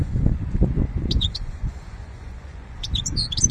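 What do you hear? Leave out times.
Caged songbirds chirping in short, bright bursts.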